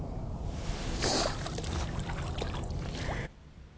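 Water splashing and sloshing at the side of a small boat as a hooked sauger is reeled to the surface, with one louder splash a little over a second in. The sound drops off suddenly near the end.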